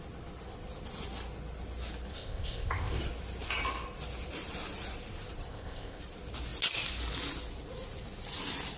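Plastic wrapping crinkling in irregular bursts while the metal parts of an angle-grinder cutting stand are handled, with a few sharp clinks and knocks of metal.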